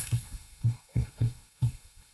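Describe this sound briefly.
Computer keyboard keys and mouse buttons clicking in an irregular scatter of short clicks.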